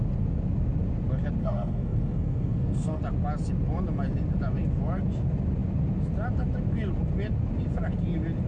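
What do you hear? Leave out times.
Steady low drone of a Scania R440 truck's diesel engine and road noise heard inside the cab while cruising on the highway.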